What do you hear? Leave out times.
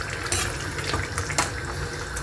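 A metal ladle stirring thick curry gravy in a pan, with faint wet squelching and a few light clicks of the ladle against the pan over a low steady hum.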